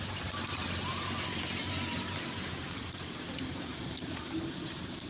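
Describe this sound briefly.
Countryside ambience: a steady high insect drone.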